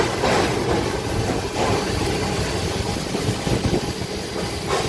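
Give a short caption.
An electric streetcar running along street track, heard from inside the car: a steady rumble of wheels and running gear, with occasional sharp clacks and rattles.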